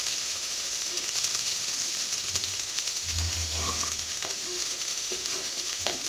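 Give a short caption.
Gongura (sorrel) leaves and tomatoes frying in sesame oil in a clay pot, giving a steady sizzling hiss, stirred with a wooden spatula that adds a few soft knocks and scrapes.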